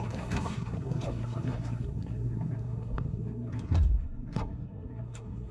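Water lapping and sloshing against the hull of a small fishing boat over a steady low hum, with a few sharp knocks and one louder thump about four seconds in.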